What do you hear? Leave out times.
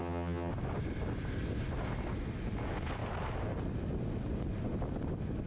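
Honda H'ness CB350's single-cylinder engine running steadily at road speed, with heavy wind noise buffeting the microphone.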